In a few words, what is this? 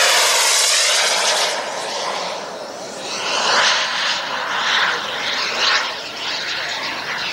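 model jet turbine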